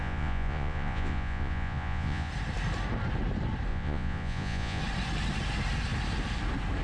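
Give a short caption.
Steady, loud wind noise buffeting a bike-mounted camera's microphone on a road bike riding at about 25 mph.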